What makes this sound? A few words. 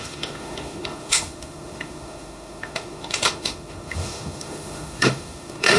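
electric toothbrush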